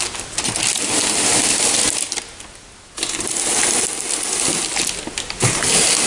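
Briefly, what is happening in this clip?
Masking tape being pulled off the roll in long, crackling rips while a motorcycle helmet is masked for painting.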